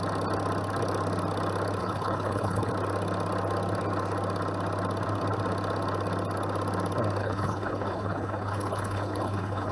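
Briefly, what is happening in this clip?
Milling machine running with an end mill cutting into the curved face of a round workpiece as it is wound round a quarter turn.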